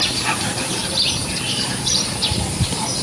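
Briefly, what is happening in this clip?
Small birds chirping over and over against a steady high insect drone.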